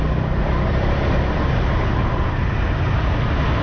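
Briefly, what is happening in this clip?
Street traffic heard while riding along in it: a steady heavy rumble of wind and road noise with engines of the surrounding cars and motorbikes.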